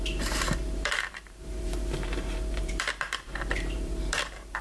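Unsalted peanuts dropping into a paper bowl: a handful of sharp ticks at uneven intervals.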